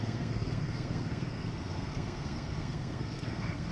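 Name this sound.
motor vehicle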